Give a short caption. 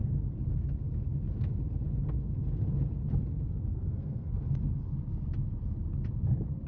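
Car tyres rumbling over cobblestone paving, heard inside the cabin, with many small knocks and rattles throughout.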